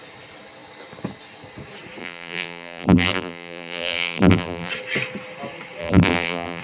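Screwdriver clicking on the screws of a twin-tub washing machine's plastic top cover, then three sharp plastic knocks and lighter clatter as the cover is worked loose and lifted.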